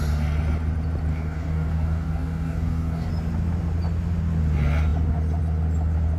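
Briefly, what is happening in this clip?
Diesel engines of a Komatsu D51PX crawler bulldozer and a small dump truck running, the pitch rising and falling again and again as they rev under load, with a few sharp metal clanks.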